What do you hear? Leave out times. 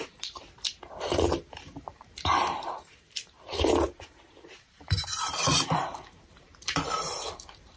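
Close-up mouth sounds of someone eating thukpa noodle soup: chewing and slurping spoonfuls in a string of short, irregular wet sounds.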